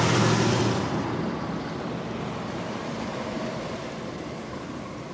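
Concrete mixer truck driving past close by, its engine and tyres loudest in the first second, then fading to a steady background rush.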